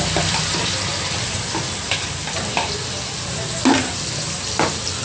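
Marinated chicken sizzling as it is spooned into a pan of fried onions, with a steady frying hiss and light scraping. A spoon knocks sharply twice, about three and a half and four and a half seconds in.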